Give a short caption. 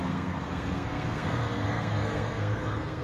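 Streetstock race cars lapping a dirt oval, their engines rising and falling in pitch again and again as they back off into the turns and accelerate out.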